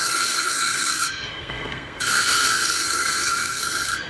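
Table saw blade cutting into the ends of wooden rails pushed along the fence, two cuts of about two seconds each, with the saw running freely between and after them.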